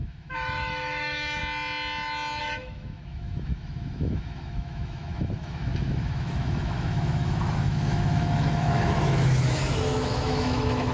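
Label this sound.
passenger train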